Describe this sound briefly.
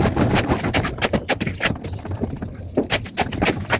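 Rapid, irregular clicks and knocks of hand tools working on a sliding gate's frame, some in quick runs.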